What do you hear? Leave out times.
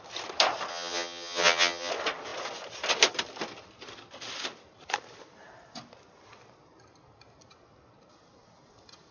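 Thin titanium sheet of a wood stove's roll-up flue pipe crinkling and rattling as it is handled and assembled, with many sharp metallic clicks.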